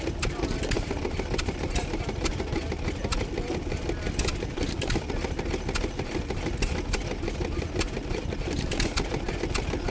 Welburn, York, UK - amanco choreboy 1924 ...
amanco chore boy 1924 stationary engine ... hit and miss open crank engine ... 1 and 3 quarter hp ... used as water pump ... corn sheller ... milking machines ... washing machines ... on display at the helmsley show ...
England, United Kingdom, 26 July 2022, 12:30